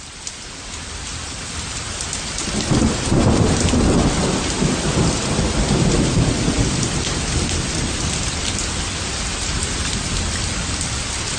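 Thunderstorm: steady rain fading in, with a long low thunder rumble that peaks about three to four seconds in and dies away into the rain.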